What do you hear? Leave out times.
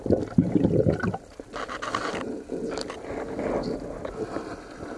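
Muffled water sounds picked up by a camera underwater, with irregular swishes and scrapes as the diver moves.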